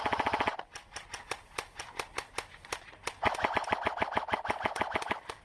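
Airsoft rifles firing on full auto: a short, loud burst of rapid clicks at the start, scattered single shots, then a longer burst from about three and a half seconds in.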